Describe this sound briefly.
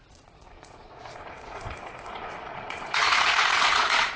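Glass marbles rolling down a wavy wooden track and clattering into the plastic bed of a toy truck, clinking against one another. They come in several bursts of rattling.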